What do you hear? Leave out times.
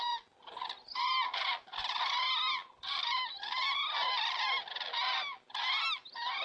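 A flock of common cranes calling in flight, many trumpeting calls overlapping almost without pause.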